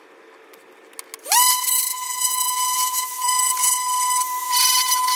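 Cordless random orbital sander switched on about one and a half seconds in, its motor spinning up quickly to a steady high whine, with a scratchy hiss from the pad on wood that rises and falls as it is pressed on a small wooden piece.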